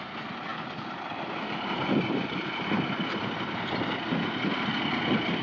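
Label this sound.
reversing alarm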